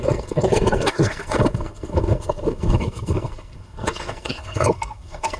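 Irregular light knocks and taps as a bent sheet-steel panel is handled and set against a tractor cab's metal frame for a test fit. The sharpest knocks come about half a second in and again a little later.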